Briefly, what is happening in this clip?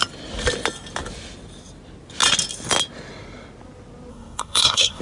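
Empty metal aerosol cans, holed by air-rifle pellets, clinking and rattling as they are handled and knocked together, in three short bursts of clinks with a brief metallic ring.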